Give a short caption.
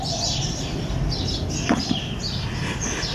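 Small birds chirping continuously.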